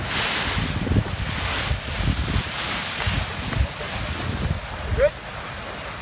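Wind buffeting the microphone in uneven gusts on the bow of a sailboat under way, with water washing along the hull.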